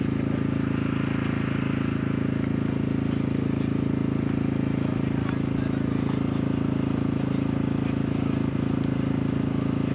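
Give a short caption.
Open-air ambience at a rugby field.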